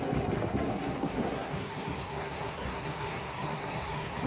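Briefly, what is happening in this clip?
Lasko electric fan running, a steady rush of moving air with an unsteady low rumble where the airflow buffets the microphone.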